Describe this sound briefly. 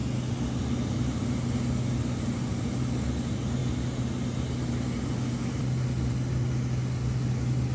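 Cessna Caravan's PT6A turboprop engine and propeller droning steadily, heard from inside the cabin in cruise, with a strong low hum and a thin high whine.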